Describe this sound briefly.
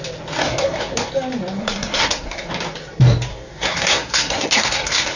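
Kitchen utensils and dishes clattering at the sink while a knife is washed.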